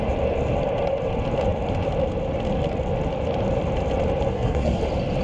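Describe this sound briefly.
Steady rush of wind over a road cyclist's action-camera microphone while riding at speed, with road noise beneath.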